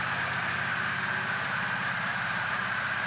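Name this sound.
motorcycle engine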